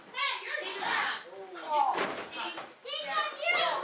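Children's voices shouting and chattering over one another, several high voices at once, with no break.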